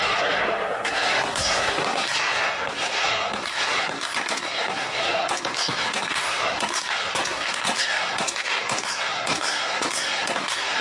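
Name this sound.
rifle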